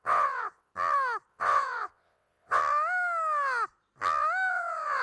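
A woman imitating a crow with her voice: four short caws in quick succession, then two long drawn-out caws, each one dropping in pitch at the end.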